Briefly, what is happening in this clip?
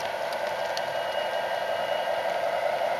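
O scale model Amtrak Superliner passenger cars rolling past on model track.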